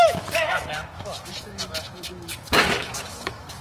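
Outdoor pickup basketball on a hard court. A player gives a short shout just after the start, scattered ball bounces and footsteps follow, and there is one loud sharp smack nearly three seconds in.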